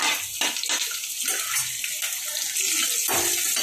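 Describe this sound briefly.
Sliced onions frying in hot sesame oil in a stainless steel pressure cooker: a steady sizzle. Over it a steel spoon stirs and scrapes, with many sharp clicks and knocks against the pot.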